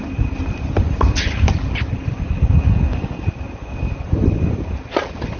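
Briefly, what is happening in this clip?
Tennis rally on a hard court: sharp, irregular pops of the racket strings striking the ball and the ball bouncing, starting with a serve, over a low rumble of wind on the microphone.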